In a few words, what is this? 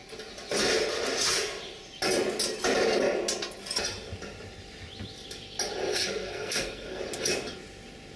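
handling clatter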